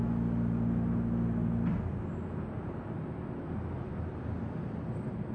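A steady low mechanical hum stops suddenly about one and a half seconds in, leaving a steady rushing background noise.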